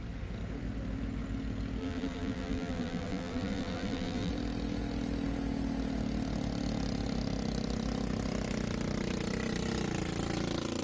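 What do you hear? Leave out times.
Heavy truck diesel engine running under load on a steep climb.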